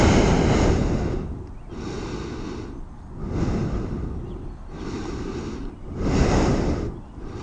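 Heavy breathing close to the microphone: about six slow breaths in and out, one every second and a half or so, the loudest near the start and about six seconds in.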